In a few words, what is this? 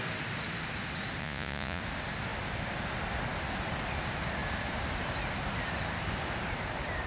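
birds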